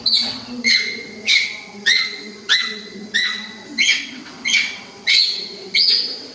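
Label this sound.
monkey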